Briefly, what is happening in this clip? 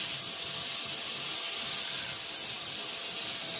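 Handheld compressed-air spray gun spraying paint onto the heater's enamel parts.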